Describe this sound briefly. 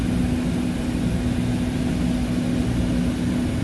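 Large diesel machinery running steadily in a ship's engine room.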